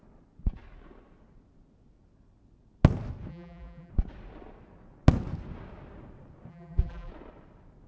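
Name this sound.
fireworks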